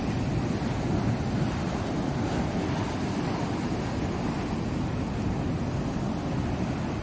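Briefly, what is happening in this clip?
Ocean surf breaking and washing over rock ledges: a steady, unbroken rush of water.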